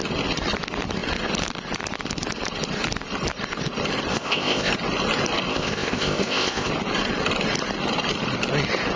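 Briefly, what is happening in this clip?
Steady rush of wind buffeting the microphone on a moving bicycle, with many short crackles and the low rumble of tyres rolling on a concrete road.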